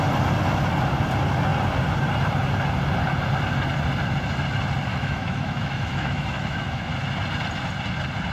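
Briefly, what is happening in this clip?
Claas Lexion 7700 combine harvester running under load while threshing maize, a steady heavy drone from its engine and threshing machinery with a few faint high tones. It slowly fades as the machine moves away.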